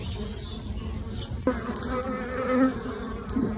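Honeybees buzzing faintly around an open hive's frames: a low hum, with a wavering buzz coming in about halfway through.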